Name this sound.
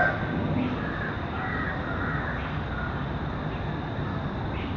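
peacock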